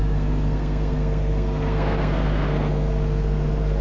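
Steady electrical mains hum with several tones over an even hiss, the background noise of an old video transfer's soundtrack; a faint swell of hiss lasts about a second near the middle.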